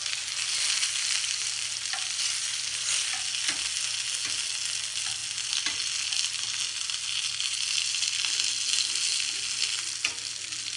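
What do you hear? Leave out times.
Pork spring rolls (lumpia) sizzling as they shallow-fry in oil in a stainless steel skillet, a steady high hiss. Metal tongs click now and then as the rolls are turned.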